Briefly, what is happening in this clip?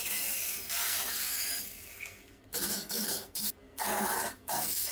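Power drill driving screws into laminated particleboard to fix a pull-out shelf to its metal drawer slides.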